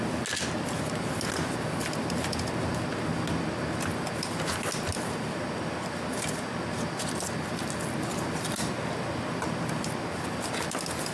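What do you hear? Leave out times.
Irregular sharp clicks, taps and light knocks as a partly disassembled metal laptop chassis and its attached display are handled, turned over and set down on a workbench.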